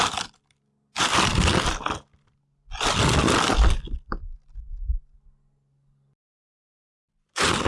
Sound effects > Natural elements and explosions
sounds of rock movements from a plant tray. emulating someone scraping on the ground, dragging objects or rock falling sounds.